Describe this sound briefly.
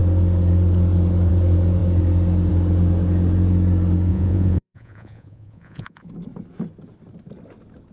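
Boat's outboard motor running steadily at speed, loud and even, while the boat is under way.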